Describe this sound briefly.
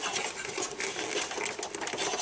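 Light, irregular plastic clicks and rubbing from the Dell OptiPlex 760's plastic fan assembly as hands push it against its clips to unhook it from the case.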